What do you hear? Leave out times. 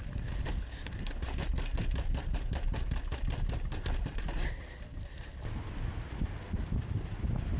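Downhill mountain bike ridden fast over brick paving, with a continuous low tyre rumble and frequent rattles and knocks from the bike.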